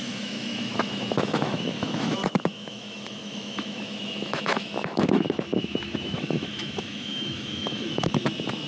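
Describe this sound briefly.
Small electric Blade RC helicopter's motor and rotors whining steadily, the pitch wavering slightly as it flies.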